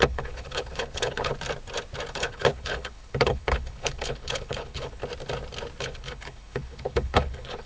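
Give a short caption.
Rapid, irregular clicking and tapping of a screwdriver working screws while the solar charge controller is fitted, over a steady low hum.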